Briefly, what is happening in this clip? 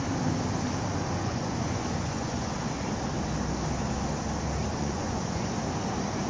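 Steady low background rumble with a faint hiss above it and no distinct events.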